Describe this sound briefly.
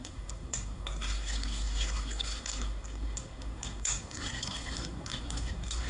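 Metal spoon scraping and clinking against a ceramic plate, stirring a gritty paste of ground coffee, granulated sugar and lemon juice.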